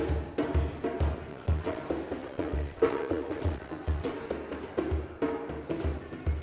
Helios Theatre, Hamm, Germany - Yemi Ojo warm-up jam...
… we are with a group of young people in the beautiful attic Café above Helios Theatre… a workshop organized by FUgE with Marcos da Costa Melo leading it… it’s break time… Yemi Ojo, supported by his son Leon get a jamming session going on the drums…